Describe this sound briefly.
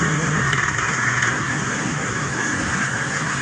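Motorcycle and motorcycle-rickshaw engines running as they ride through a flooded street, over a steady high hiss.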